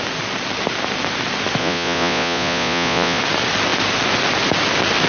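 Steady hiss with scattered faint, irregular clicks and crackles: the background noise of an old film soundtrack.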